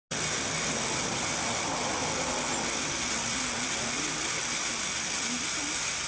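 Motorised LEGO Technic model detachable gondola running: a steady mechanical whir of its motors and gearing with a constant hiss, with faint wavering tones, starting just after a short silence.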